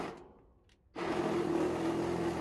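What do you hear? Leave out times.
Cordless drill running a step bit through the sheet-metal panel of an air-conditioner condenser, widening a hole toward 3/4 inch.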